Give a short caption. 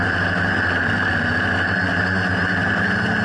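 Quadcopter's electric motors and propellers whirring steadily, heard close up from the camera mounted on the quad, with a strong high steady whine over a lower hum.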